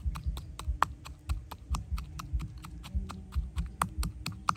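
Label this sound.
knocking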